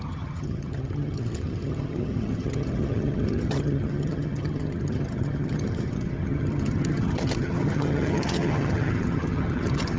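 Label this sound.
footsteps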